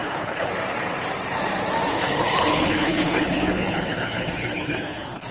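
Heavy Volvo tractor unit hauling a fuel-tanker trailer driving past: diesel engine and tyre noise swell to a peak about two and a half seconds in, with a faint rising whine, then fade as the truck moves on.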